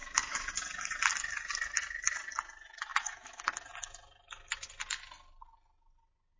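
Car tyre rolling over a row of small plastic tubs of soft coloured filling, crushing them in a dense run of sharp cracks, snaps and crackles that starts about half a second in and dies away about five and a half seconds in.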